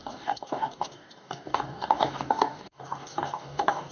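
Metal spoon beating thick gram-flour batter in a glass bowl: quick, irregular clicks and taps of the spoon against the glass as the batter is worked smooth and free of lumps. The sound drops out for an instant about three seconds in.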